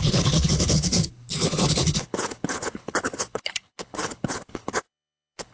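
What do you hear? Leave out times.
A pen scratching out handwriting.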